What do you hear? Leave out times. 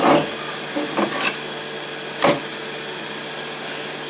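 Camera handling noise: a few light knocks and rubs.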